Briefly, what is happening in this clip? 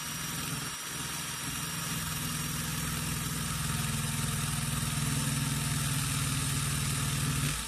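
A power tool running steadily while the rotor of an electric fan motor is cleaned.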